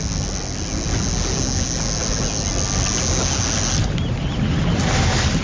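Wind buffeting the microphone over a fishing boat's engine running steadily while trolling, with the sea washing around the hull.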